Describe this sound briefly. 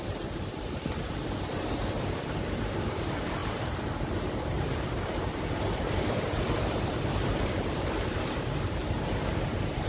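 Sea water rushing past a moving ferry.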